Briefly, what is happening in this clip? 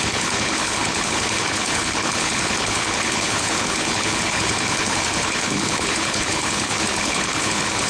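Film projector running: a steady mechanical whir with a rapid, even clatter.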